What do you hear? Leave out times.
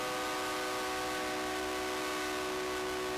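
Diesel locomotive's multi-chime air horn sounding two long blasts, a short one and a final long one, the standard grade-crossing signal, over the running diesel engine. After the last blast the engine and the passenger cars roll past on the rails with a faint clickety-clack.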